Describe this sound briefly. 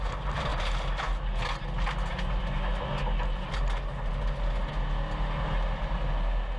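A 1998 Subaru Impreza 2.5 RS's flat-four engine running hard on a gravel rally stage. Loose stones crack and rattle against the car throughout.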